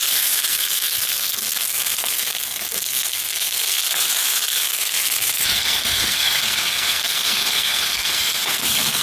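Oil sizzling steadily as starch-coated flatfish (fluke) pieces pan-fry over medium-high heat to crisp up, with a few light clicks from a spatula in the pan.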